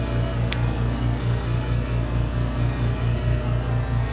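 A machine running steadily: a low hum with many overtones that throbs about six times a second.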